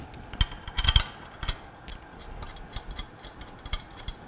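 Steel bolts clicking and tapping as they are handled and started by hand into the flange holes of a Bell & Gossett Series 80 pump's volute, with a quick cluster of clicks about a second in and lighter scattered ticks after.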